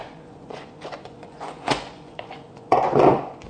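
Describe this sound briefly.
A cardboard shipping box being pried and torn open by hand: scattered tearing, rustling and crinkling of cardboard and packing.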